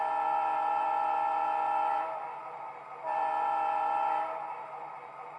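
MTH O-scale SD40-2 model locomotive's onboard sound system sounding its diesel air horn: a long blast of several notes at once, then a shorter second blast about a second later, over the steady idle of the prime mover.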